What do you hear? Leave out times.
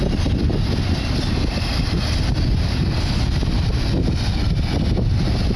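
Double-stack container train cars rolling past at speed: a loud, steady rumble of steel wheels on rail, with wind buffeting the microphone.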